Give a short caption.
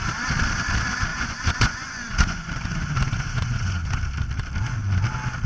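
A radio-controlled model vehicle's motor running as it drives over grass, its pitch rising and falling again and again with the throttle. A few sharp knocks break in.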